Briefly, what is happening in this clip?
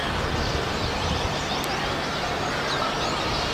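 A large flock of small birds calling overhead: many short, high chirps and whistles overlapping at random, over a steady low background rumble of the city.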